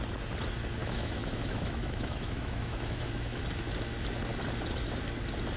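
Yamaha Vixion's single-cylinder motorcycle engine running steadily while riding in heavy rain, with wind and rain noise. It is recorded by a GoPro whose microphone opening is covered against the rain.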